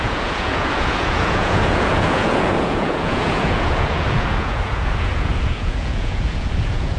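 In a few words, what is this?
ocean waves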